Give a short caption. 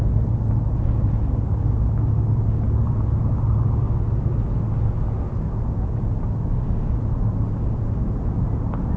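A steady low rumble with a constant low hum underneath, unchanged throughout.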